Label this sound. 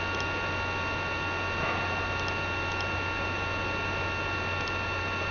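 computer mouse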